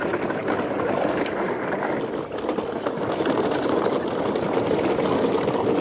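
Steady churning and sloshing of muddy water as a line of loaded plastic toy dump trucks is pulled through a shallow channel.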